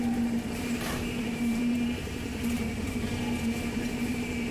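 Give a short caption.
An engine running steadily with an even drone.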